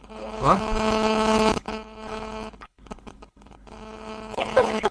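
Steady electrical hum picked up over a voice-chat microphone, strongest in the first two seconds, with a short rising sound about a second in and several brief audio dropouts.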